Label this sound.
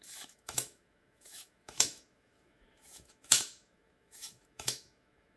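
trading cards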